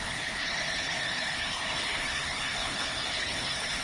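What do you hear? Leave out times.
Sawmill saw running steadily while sawing a large red meranti log into boards, with a constant high whine over mechanical noise.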